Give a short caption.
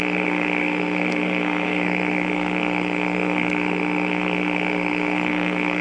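Steady electrical hum and buzz made of many fixed tones, with no crowd or game sound.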